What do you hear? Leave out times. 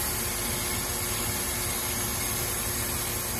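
Bench brake lathe turning a brake rotor, its twin cutting bits shaving the rotor faces with a steady, high hiss over the lathe's running motor; resurfacing the rotor to true up warping.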